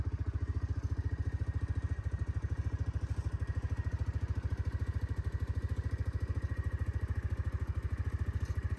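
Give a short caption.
Off-road vehicle's engine running steadily while driving along a rutted dirt road.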